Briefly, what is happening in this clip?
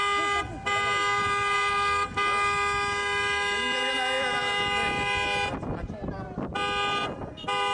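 Several car horns sounding together in long blasts, broken by short gaps, with people's voices in between. This is celebratory honking, as a wedding car convoy gives when it arrives.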